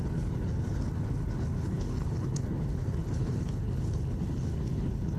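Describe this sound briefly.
Boeing 737 MAX 8 cabin sound while taxiing: the CFM LEAP-1B engines at low thrust give a loud, steady low rumble with a faint steady whine above it.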